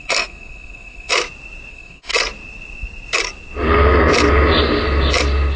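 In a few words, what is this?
clock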